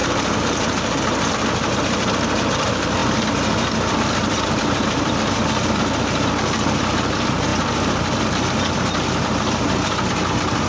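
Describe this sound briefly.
A 480 tractor's diesel engine runs steadily under load as it pulls a wheat reaper through standing wheat, mixed with the chatter of the reaper's cutting blades.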